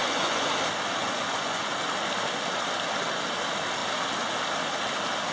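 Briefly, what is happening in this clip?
Water pouring in small cascades over a log-and-debris dam in a forest stream: a steady rushing splash.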